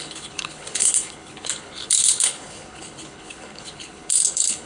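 Plastic joints of the Mastermind Creations Felisaber transforming-robot figure clicking as its legs and feet are folded by hand, in several short bursts of clicks.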